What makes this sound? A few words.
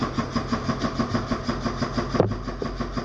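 engine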